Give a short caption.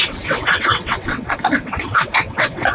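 Close-miked eating sounds: steady chewing and crunching of hand-fed mouthfuls of rice, curried egg and crisp raw greens, with many small wet mouth clicks.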